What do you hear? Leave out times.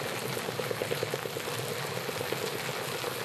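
Monjayaki batter with chopped cabbage sizzling on a hot griddle while a metal spatula scrapes and mixes it across the plate, the batter now thickened and the cabbage softened.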